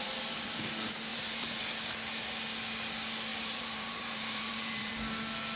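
Steady mechanical hum with a constant low tone from a hydraulic baling press's motor and pump running.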